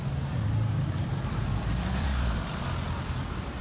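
A car driving past close by, its engine and tyre rumble swelling to a peak a little past halfway and then easing, over steady street traffic noise.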